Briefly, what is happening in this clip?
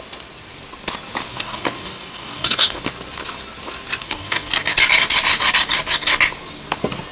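Sandpaper rubbed by hand against the exhaust-port flange of a 66cc bicycle engine's cylinder in short, irregular scraping strokes.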